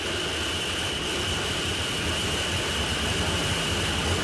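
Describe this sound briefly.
Noisy droning intro to a metal track: a steady rushing roar with a low rumble and a held high whine, slowly swelling in loudness.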